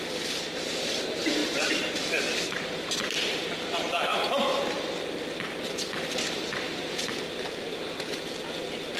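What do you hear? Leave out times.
Tennis balls struck by rackets and bouncing on an indoor hard court during a doubles point: a series of sharp, separate pops spaced irregularly through the rally.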